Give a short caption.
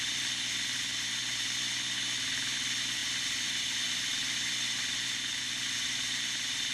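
Cessna 172S's four-cylinder Lycoming IO-360 engine and propeller running steadily in flight on approach to landing, heard from a camera on the wing strut with air rushing past.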